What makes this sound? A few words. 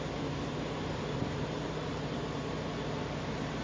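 engine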